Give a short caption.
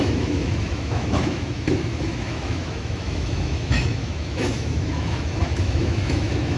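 Freight train hopper cars rolling past: steady steel wheel-on-rail rumble with repeated clicks as the wheels cross rail joints and a high wheel squeal at times.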